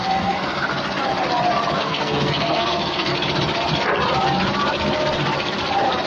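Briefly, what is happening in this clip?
Steady running noise of a sand recovery separator's dewatering screen, shaken by two vibration motors while sandy slurry pours through it, with voices talking in the background.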